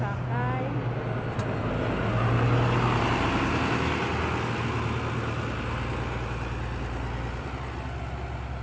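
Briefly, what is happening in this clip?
A bus engine running as the bus drives close past and pulls away up the road.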